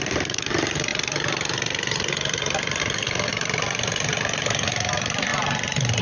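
Tractor engines running steadily at the competition ground.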